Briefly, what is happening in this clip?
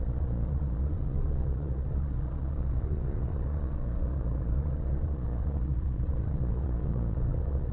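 Twin-engine light aircraft's piston engines and propellers running at taxi power, heard from inside the cockpit as a steady low drone.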